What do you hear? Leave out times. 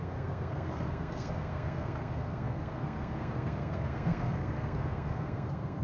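Steady low road and engine noise heard inside a car's cabin while it drives on a snow-covered road.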